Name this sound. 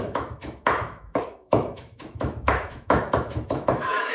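knife chopping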